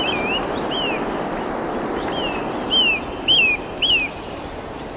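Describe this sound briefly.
Small birds chirping over a steady outdoor background hiss.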